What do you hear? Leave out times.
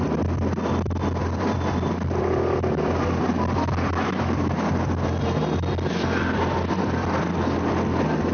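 Suzuki Burgman Street 125 scooter being ridden on the road, its 124 cc single-cylinder engine running at a steady hum under an even wash of road noise.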